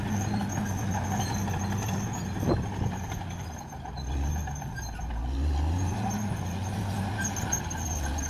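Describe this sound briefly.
Caterpillar D6R XL crawler bulldozer's diesel engine running under load.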